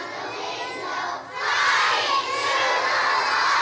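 A class of young children's voices together, swelling about one and a half seconds in into a loud group shout.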